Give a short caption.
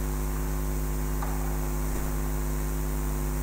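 Steady electrical mains hum, with faint, scattered taps and scrapes of chalk writing on a chalkboard.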